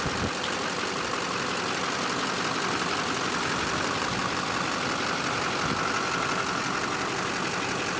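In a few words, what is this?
diesel engine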